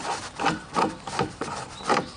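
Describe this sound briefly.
Irregular clicks, knocks and rattles of a MotorGuide electric trolling motor being handled and raised onto its bow mount, its metal and plastic parts knocking against the mount and the boat.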